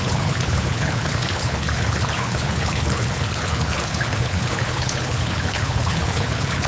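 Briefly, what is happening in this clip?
Steady rain falling, with separate drops ticking close by and a low rumble underneath.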